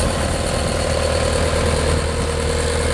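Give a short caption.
Bobcat T300 compact track loader's diesel engine running at low idle.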